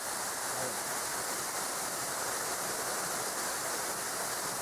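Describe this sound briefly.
Waterfall: a steady, unbroken rush and hiss of water falling onto rock.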